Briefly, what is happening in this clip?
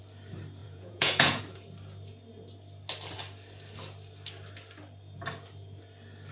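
Kitchen knife cutting and scraping through a carp's flesh and bones on a granite countertop, with clicks and knocks of the blade and fish against the stone.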